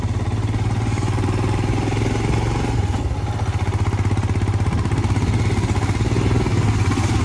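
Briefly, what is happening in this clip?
Motorcycle engine running while riding, with road and wind noise.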